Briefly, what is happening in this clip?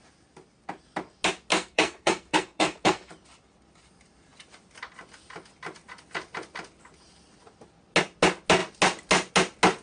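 Rubber mallet striking the wheel of a Veteran Sherman electric unicycle.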